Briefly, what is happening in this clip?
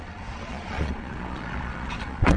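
Car door clunks and thuds as someone climbs out of the car.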